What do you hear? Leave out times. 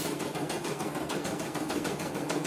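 A CNY computerized embroidery machine stitching a test design at a steady, rapid pace.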